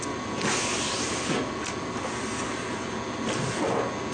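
Sheet of notebook paper rustling and sliding under the hands as it is folded and creased flat, a few soft swishes over a faint background hiss.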